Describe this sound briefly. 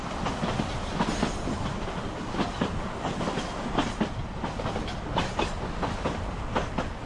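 Narrow-gauge passenger coach rolling along the rails with a steady rumble and irregular wheel clicks.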